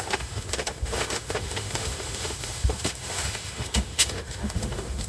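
Scattered light taps and knocks at an uneven pace over a steady low rumble.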